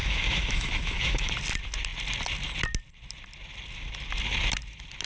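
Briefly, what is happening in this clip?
Rushing wind noise and rumble on a sulky-mounted action camera as a harness horse pulls the sulky at speed over a dirt track.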